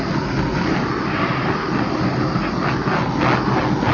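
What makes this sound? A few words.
gas torch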